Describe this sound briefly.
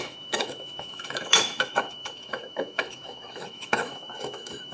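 Wooden strips clicking, knocking and rubbing against each other and the machine table as they are handled and pushed into place by hand.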